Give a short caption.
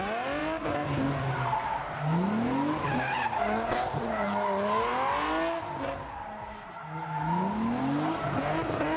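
Infiniti G35 coupe's 3.5-litre V6 revving up and down over and over.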